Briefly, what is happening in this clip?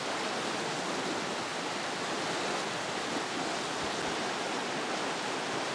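River water rushing steadily over rocks and through small rapids, close by.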